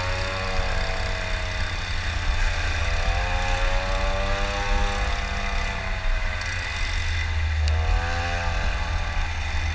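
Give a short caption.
A stand-up scooter's motor running while riding, its pitch rising and falling several times as the scooter speeds up and slows. Heavy wind rumble on the microphone throughout.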